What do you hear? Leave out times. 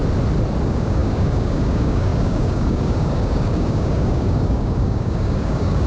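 Steady rush of airflow buffeting the microphone of a camera mounted on a Piper Cherokee's stabilator, with the light aircraft's engine and propeller beneath it.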